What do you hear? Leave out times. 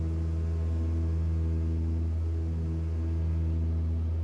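Cabin drone of a DHC-6 Twin Otter's Pratt & Whitney Canada PT6A turboprops and propellers in flight, heard from the seat beside the engine.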